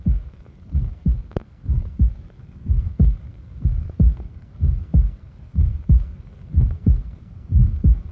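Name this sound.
thumping pulse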